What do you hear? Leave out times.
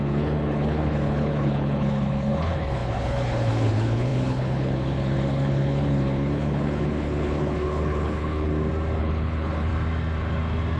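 Polaris RZR side-by-side's engine running at a steady speed while driving.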